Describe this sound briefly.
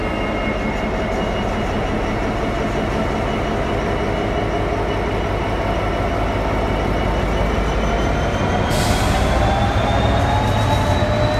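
Class 66 diesel-electric locomotive's two-stroke V12 engine pulling away with a freight train, its note rising steadily under a deep rumble.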